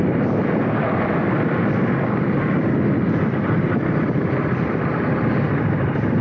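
Ducati Desert X's V-twin engine running as the bike is ridden off-road, under a loud, steady rush of riding noise.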